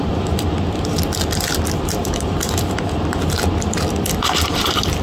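Small clear plastic bead bags crinkling and rustling as they are handled and opened, with light scattered clicks of long acrylic nails against the plastic, and a louder crinkle about four seconds in.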